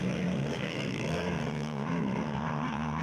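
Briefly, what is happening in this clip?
Racing quad (ATV) engines revving hard, their pitch rising and falling again and again as the quads accelerate, shift and go over jumps, often with more than one engine running at once.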